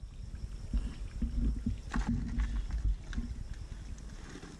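Heavy low rumble and thumps of a hand-held camera being jostled, with water sloshing as someone moves through shallow river water, easing off over the last second or two.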